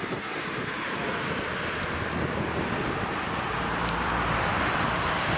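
A box truck driving past close by on the road, its tyre and engine noise swelling to a peak about four and a half seconds in.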